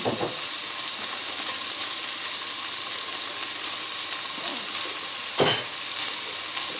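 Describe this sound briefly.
Halved cherry tomatoes sizzling steadily in hot oil in a frying pan. A few short knocks sound against the pan.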